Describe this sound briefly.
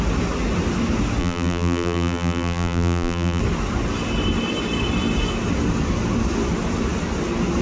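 Steady low rumble of a diesel locomotive's engine running.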